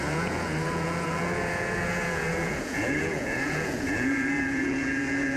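1987 Kawasaki X2 jet ski's two-stroke engine running under way. The revs dip about two and a half seconds in, then climb back and hold at a higher steady pitch.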